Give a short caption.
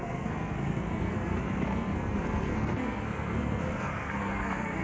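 Go-kart's small engine running steadily under throttle through the laps, heard from the driver's seat, with tyre and rushing noise over it.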